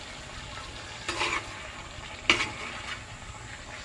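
Gravy simmering in a clay pot with a faint steady sizzle, while a metal spoon stirs in boiled egg yolks. The spoon scrapes against the pot twice, about one and a half and two and a half seconds in.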